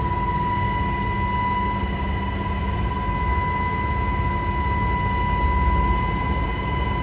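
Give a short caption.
Helicopter engine and rotor noise heard from inside the cabin in flight: a steady low rumble with a steady high whine over it, unchanged as the helicopter banks.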